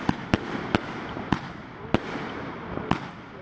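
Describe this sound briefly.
A 288-shot 'Triplex' firework cake (U31415) firing continuously.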